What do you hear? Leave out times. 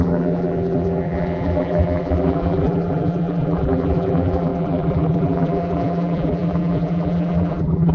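Yamaha R7's parallel-twin engine running under way on the road, with wind rushing over the microphone.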